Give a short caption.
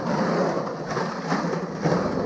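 Skateboard wheels rolling and carving across a concrete bowl, a continuous rolling noise that rises and falls as the riders pump through the transitions.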